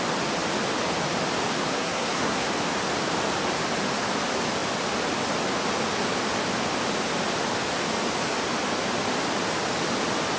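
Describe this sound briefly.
Waterfall pouring into a narrow rock gorge, with the Breitach river rushing below it: a steady, loud rush of water.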